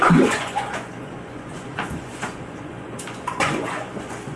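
Peacock bass splashing at the aquarium's water surface as they strike at shrimp: a loud splash right at the start, a few smaller ones, and another larger splash about three and a half seconds in.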